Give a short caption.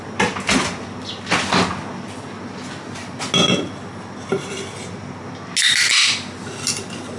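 Kitchen clatter: a glass and other things set down on a stone countertop, a string of separate knocks and clinks.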